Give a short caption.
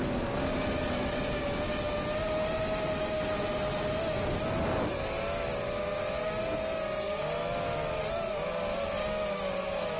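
Multirotor drone's electric motors and propellers whining, heard from on board.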